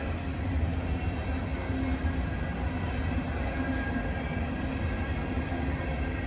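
Freight train of hopper cars rolling past: a steady, low rumble of steel wheels on rail that holds even throughout.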